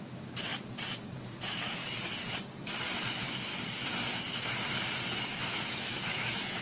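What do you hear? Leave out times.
Propellant-bottle paint sprayer hissing as it sprays DuraCoat firearm finish.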